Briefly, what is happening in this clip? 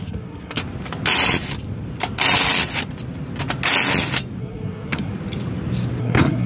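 Scattered clicks and metal knocks.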